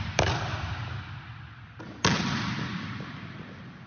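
A basketball banging hard on a hardwood gym floor, twice: once just after the start and again a little past two seconds in, each bang followed by a long echo in the large hall.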